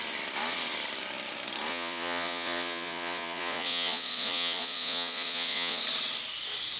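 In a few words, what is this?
string trimmer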